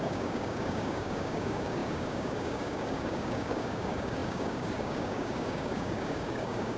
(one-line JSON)
{"title": "cascade de langevin, ile de la reunion", "date": "2010-08-01 10:59:00", "description": "cascade de langevin plan densemble", "latitude": "-21.31", "longitude": "55.64", "altitude": "396", "timezone": "Indian/Reunion"}